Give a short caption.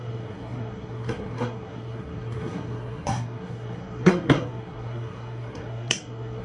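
An aluminium drinks can knocked, tapped and set down on a steel ice-cream cold plate, a dozen or so sharp metallic clicks and knocks, and its pull tab cracked open. Under them runs a steady hum from the cold plate's refrigeration unit.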